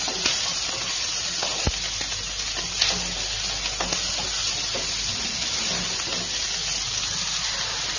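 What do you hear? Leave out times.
Sliced onions, garlic, curry leaves and green chillies sizzling steadily in hot oil in a nonstick pan, with a spatula stirring them and now and then tapping or scraping the pan.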